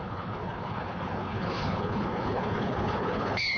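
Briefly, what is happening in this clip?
VL40u electric locomotive hauling a passenger train, approaching and growing steadily louder.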